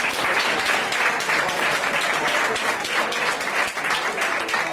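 A group of people applauding, dense, steady clapping throughout.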